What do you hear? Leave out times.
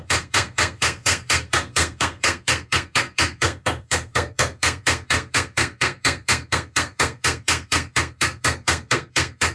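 Small hammer rapidly peening copper rivets over their roves on a dory's lapstrake planking.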